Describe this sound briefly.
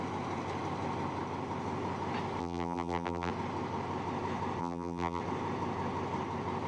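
Diesel train engine running steadily, with its level engine note holding.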